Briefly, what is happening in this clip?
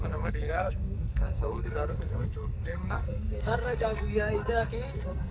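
A man talking inside a car's cabin over the steady low rumble of the car on the road.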